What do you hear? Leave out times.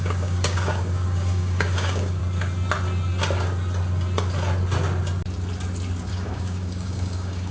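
A metal spoon stirring and scraping chunks of raw goat meat in a large aluminium pot, with frequent clinks, over a steady low hum.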